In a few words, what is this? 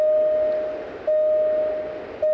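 level crossing bell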